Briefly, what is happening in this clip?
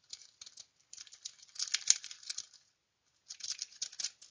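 A steel city rake scrapes and clicks rapidly in and out of the pin-tumbler keyway of a 65mm Marksman padlock held under a tension wrench. It comes in three spells.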